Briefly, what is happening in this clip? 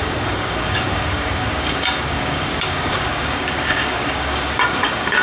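Metal clinks and taps as an engine's rear cover plate and its bolts are handled and fitted against the engine block: a few scattered sharp clinks.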